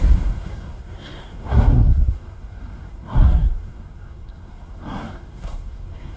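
A series of short, breathy blows or snorts, about five of them a second or so apart, the loudest two in the middle, fading to fainter ones near the end.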